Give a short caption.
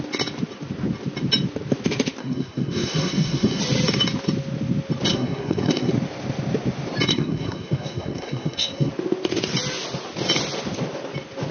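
A small hammer tapping steel parts into cycloid reducer housings: irregular metallic clinks and knocks, with a faint steady hum underneath.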